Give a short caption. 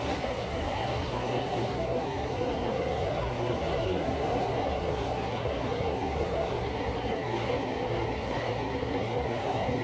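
Tobu 9000 series electric train running at steady speed through a subway tunnel. Its wheels, track and motors make a loud, even rumble.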